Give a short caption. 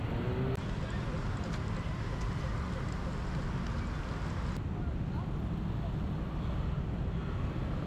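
Steady street traffic on a busy multi-lane city road: a dense low rumble of car and motorbike engines running and passing.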